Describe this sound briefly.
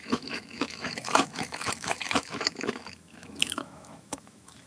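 Close-miked crunching and chewing of a deep-fried breaded pork cutlet roll, crisp crunches coming thick and fast.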